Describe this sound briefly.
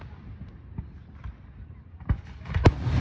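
Aerial fireworks going off.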